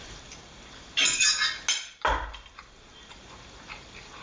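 A fork clinking against a dinner plate in a short clatter about a second in, followed by a sharp click and a dull thump just after two seconds; otherwise low room noise.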